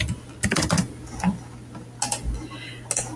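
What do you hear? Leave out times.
Typing on a computer keyboard.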